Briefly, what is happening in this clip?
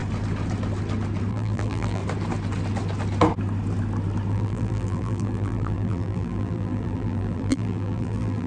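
Matcha drink being poured into a pitcher, with scattered sharp clicks and knocks of cups and objects handled on a desk over a steady low hum.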